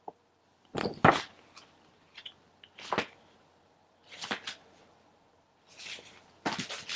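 Comic books being handled and set down on a desk: a series of sharp taps and knocks, the loudest pair about a second in, then a few more, with a cluster of taps and rustling near the end.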